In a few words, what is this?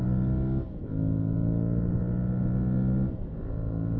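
motorcycle engine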